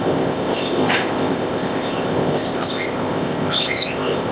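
Outdoor ambience: a steady low rumble of background noise, with a few short bird chirps about one, three and four seconds in.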